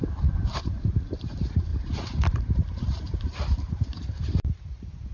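Wind buffeting the microphone in a low, gusty rumble, with footsteps on a dirt track and a few sharper knocks.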